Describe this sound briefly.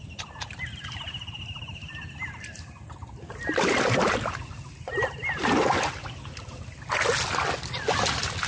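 Hands and legs splashing and sloshing through shallow, muddy water choked with water hyacinth while groping for catfish.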